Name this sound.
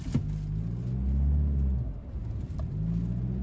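pickup engine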